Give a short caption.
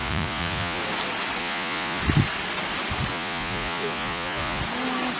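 Steady rushing noise of water, with a few low bumps.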